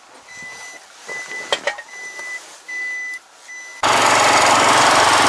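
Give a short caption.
Scattered knocks and clatter with a repeated high beeping.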